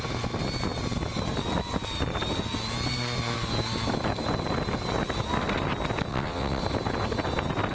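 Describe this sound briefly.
Carboncore hexacopter's six electric motors and propellers whining as heard from its onboard GoPro camera. The pitch wavers up and down as the aircraft manoeuvres. Rushing wind noise on the microphone comes and goes over the whine.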